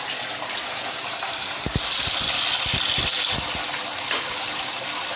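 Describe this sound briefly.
Small frog fountain running: a thin stream of water pouring from the frog's mouth and splashing steadily into the water in its basin.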